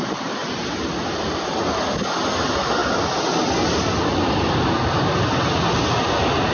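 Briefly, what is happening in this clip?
Jet engines of a Boeing 737-800 (CFM56-7B) during the landing rollout.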